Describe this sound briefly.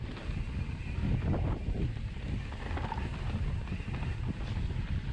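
Wind buffeting the microphone of a camera riding on a mountain bike, mixed with the tyres rumbling over a dirt trail and the bike clattering over bumps.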